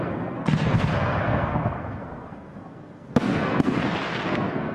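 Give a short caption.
Aerial firework shells bursting in a professional display.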